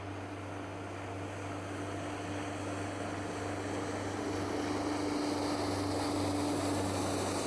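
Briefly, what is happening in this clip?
A motorboat towing a water skier passes at speed.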